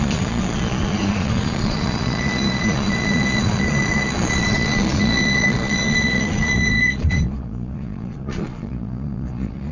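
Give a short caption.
Electric commuter train standing at a stop with a low steady hum.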